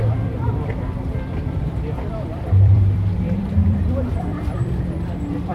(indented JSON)
{
  "title": "榕堤, Tamsui Dist., New Taipei City - Sitting next to the river bank",
  "date": "2015-08-24 17:06:00",
  "description": "Sitting next to the river bank, Sound wave, The sound of the river, Footsteps\nZoom H2n MS+XY",
  "latitude": "25.17",
  "longitude": "121.44",
  "altitude": "7",
  "timezone": "Asia/Taipei"
}